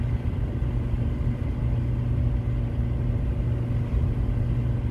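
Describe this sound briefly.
Volkswagen Eurovan cruising at highway speed, heard from inside the cabin: a steady drone of engine and tyres on the roadway.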